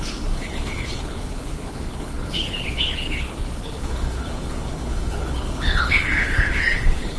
Jardin des Plantes, Caen, France - Here and there at the same place.
Inside the botanical garden, trying to be alone, recorded with the eyes closed.
11 September